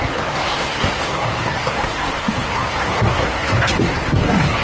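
Shallow cave stream trickling and running over the rock floor, steady throughout, with a few short knocks in the second half.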